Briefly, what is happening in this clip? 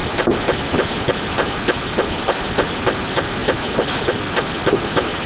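Pen tapping and clicking against the surface of an interactive whiteboard as words are handwritten.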